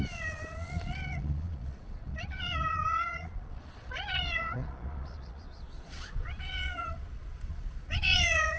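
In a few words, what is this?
cat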